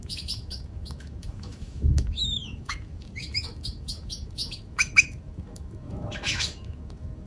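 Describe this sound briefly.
Gouldian finches pecking and husking seed from an open hand: faint scattered clicks.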